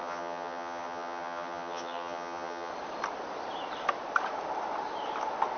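Steady faint hiss of a grilled cheese sandwich sizzling in a thin pan on a canister gas stove, with about seven light clicks and taps as the pan is handled.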